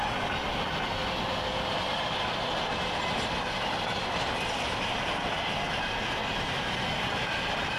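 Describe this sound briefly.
Railway wagons rolling past, a steady noise of steel wheels on the rails, from a freight train of empty flatcars with a tank car.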